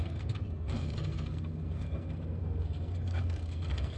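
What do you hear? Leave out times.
A vehicle engine runs steadily under load while branches and brush crack and snap in irregular bursts.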